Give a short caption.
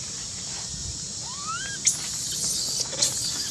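Forest ambience.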